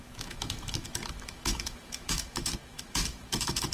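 Typing on a computer keyboard: a run of keystrokes at an uneven pace, a few struck harder than the rest.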